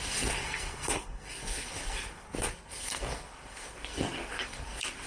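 Rustling of a heavy jacket as it is put on and fastened, with scattered light clicks from handling its front snaps.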